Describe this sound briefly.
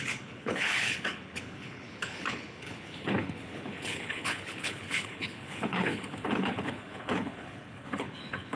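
Irregular clicks, taps and knocks of hand tools and hard plastic body panels being worked on as a scooter's front fairing is unscrewed and taken apart.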